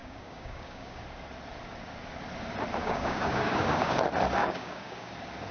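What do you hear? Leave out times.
Pickup truck running off-road.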